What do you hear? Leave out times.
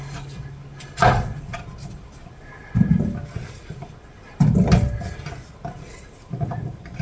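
Knife chopping potatoes.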